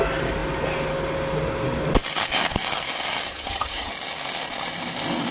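Gasless flux-core wire-feed welding arc (1 mm E71T-GS wire on a Gladiator IMET 7160 multiprocess inverter) laying a bead on steel tube and plate. After a faint steady hum, the arc strikes with a sharp crack about one and a half seconds in and then runs with a steady crackling sizzle, the welder set lower so the bead does not burn through.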